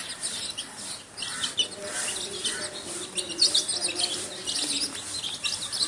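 Half-grown chicks cheeping in many short, high-pitched peeps, scattered irregularly.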